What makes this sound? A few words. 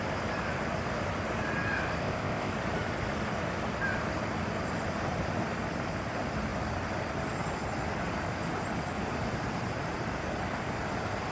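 rain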